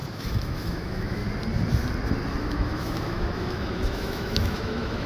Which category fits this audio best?
Soundscapes > Urban